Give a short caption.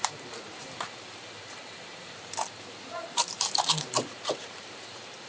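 Kitchen knife cutting up a sea raven on a plastic cutting board.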